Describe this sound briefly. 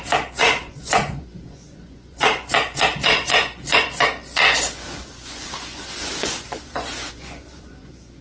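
Chef's knife dicing jicama on a wooden cutting board.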